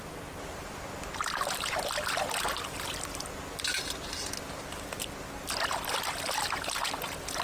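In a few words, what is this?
water splashing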